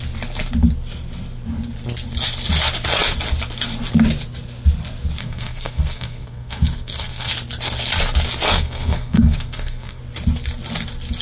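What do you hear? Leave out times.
Foil trading-card packs of 2023 Panini Phoenix football being torn open and crinkled one after another, with a few sharp knocks in between.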